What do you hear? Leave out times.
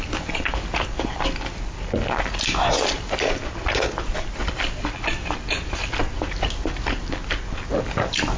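Close-miked mouth sounds of a person eating udon noodles.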